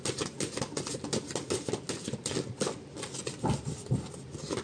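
A thick deck of oracle cards being shuffled by hand: a quick, irregular run of soft card flicks and slaps, several a second.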